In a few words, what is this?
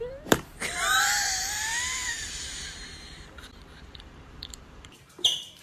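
dog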